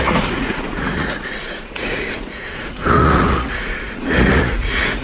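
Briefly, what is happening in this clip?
Full-suspension enduro mountain bike on Continental Kryptotal tyres rolling fast down a dirt singletrack, heard from a helmet chin-mounted camera: steady tyre rumble and rattle over the ground.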